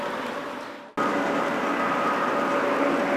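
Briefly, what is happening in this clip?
Jet airliner engines running as a plane goes by, a steady noisy rumble that builds gradually.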